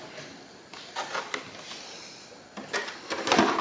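Plastic RC rally car body shell being handled and set down onto its chassis: a few faint knocks and scrapes, busier in the last second.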